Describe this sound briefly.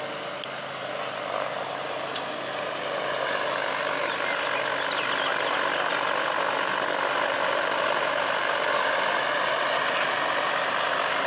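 Large-scale electric RC model helicopter, an AS-350 Ecureuil with a 2.5 m main rotor, in flight: a steady whirr of rotor blades and electric drive that grows louder as it approaches.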